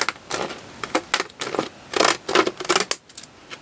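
Decorative zigzag-edge scissors snipping through white cardstock: an uneven run of crisp cuts, two or three a second, that stops a little after three seconds in.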